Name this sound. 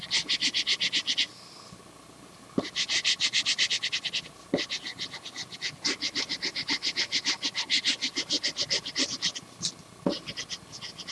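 marker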